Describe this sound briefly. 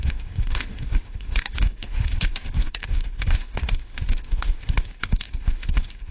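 Rhythmic thuds and rustling of a dog bounding through snow and dry brush, heard from a camera strapped to its harness, the mount jolting with each stride.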